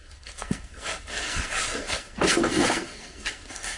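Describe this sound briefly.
Handling noise from work on a large tire: a run of rustles, scrapes and light knocks.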